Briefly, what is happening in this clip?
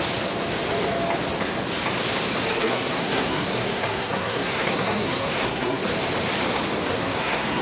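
Metre-gauge freight train of covered hopper wagons rolling past: steel wheels clattering over the rail joints in a steady, loud rumble, with now and then a faint brief wheel squeal.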